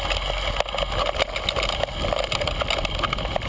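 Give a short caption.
Mountain bike riding down a rough, stony forest trail: steady wind rush on the microphone with the rattle and scrape of the bike and tyres over stones and leaves.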